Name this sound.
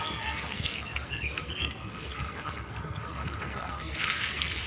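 hose spray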